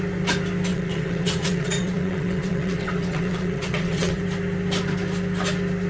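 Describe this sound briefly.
Microwave oven running with a steady low hum while heating food.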